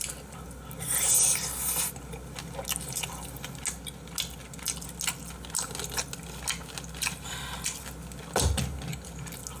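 Close-miked chewing and eating of braised monkfish with bean sprouts (agujjim): a run of short, sharp mouth clicks and smacks. A brief hiss comes about a second in, and a dull thump near the end.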